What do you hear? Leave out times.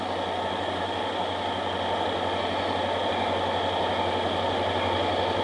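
Diesel freight locomotive approaching, its engine rumble growing slowly louder.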